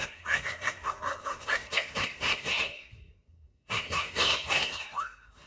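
A ringneck parakeet vocalizing in a rapid string of short chattering calls that arch up and down in pitch. After a brief silence about two and a half seconds in, it resumes with a few longer gliding calls.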